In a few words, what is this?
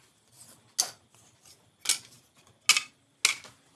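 clicks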